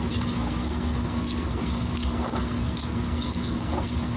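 Two people biting and chewing bread, with faint scattered mouth clicks and smacks over a steady low hum.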